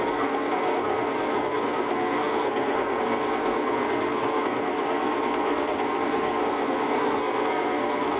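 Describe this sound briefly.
Film projector running: a steady mechanical whir with a fast, even clatter that never changes.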